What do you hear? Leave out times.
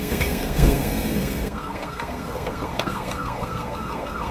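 Small handling noises of wires and a circuit board on a workbench, with a couple of sharp clicks, over a steady hum.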